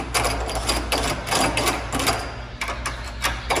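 A bathroom door handle being worked back and forth, its latch mechanism rattling and clicking irregularly many times; the handle does nothing and does not free the latch. A steady exhaust-fan hum runs underneath.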